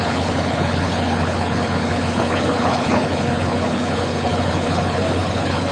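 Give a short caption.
Volvo crawler excavator's diesel engine running steadily.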